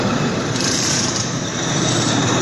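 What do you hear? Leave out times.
Horizontal veneer slicer running.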